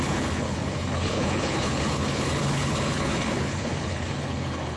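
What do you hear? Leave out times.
Caterpillar C13 diesel engine and ZF Ecomat automatic transmission of a NABI 40-foot transit bus, heard from the back seats near the engine.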